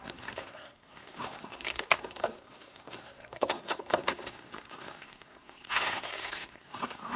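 A plastic sheet being peeled off the inside of a car door, crinkling and crackling irregularly as it pulls away, with a louder burst of crinkling about five and a half seconds in.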